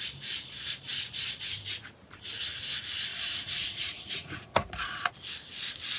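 Mini foam ink blending tool rubbed in short strokes over the edges of embossed velvet cardstock, making a soft, pulsing scratchy rub. There are a couple of light clicks about five seconds in.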